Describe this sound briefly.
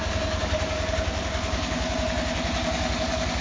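Sawmill band saw running free between cuts: a steady machine drone under a constant high whine, with no change in pitch or load.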